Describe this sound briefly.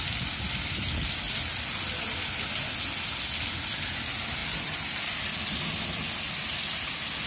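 Hail and rain falling onto tiled paving: a steady, dense patter of many small impacts.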